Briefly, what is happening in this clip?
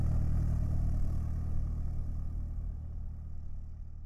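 Cessna 172 single-engine propeller airplane flying away: a steady low engine-and-propeller drone that fades out as the aircraft recedes.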